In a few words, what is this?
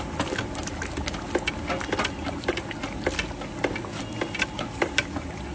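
cooking pot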